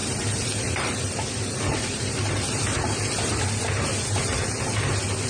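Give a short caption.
Minced garlic and ginger sizzling in melted butter in a nonstick frying pan, with a steady hiss, while a wooden spatula stirs, scrapes and knocks against the pan.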